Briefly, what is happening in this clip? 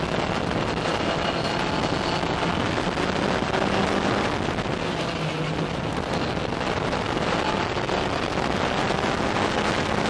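Ginetta race car's engine at racing speed heard from its open cockpit, revs climbing and dropping as it is driven hard, under heavy wind buffeting on the microphone.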